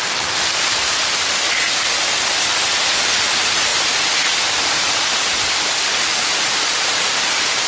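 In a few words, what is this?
rain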